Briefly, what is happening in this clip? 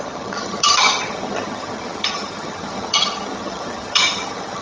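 Metal spoon clinking against a glass mixing bowl while stirring a sauce: about twenty sharp clinks at uneven intervals, each ringing briefly.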